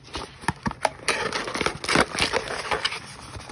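Hands opening a cardboard trading-card hanger box: scattered clicks and taps with rustling of cardboard and plastic wrap, the sharpest click a little over one and a half seconds in.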